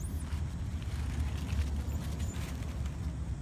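Steady low rumble of outdoor background noise, with two short high chirps right at the start and faint rustling.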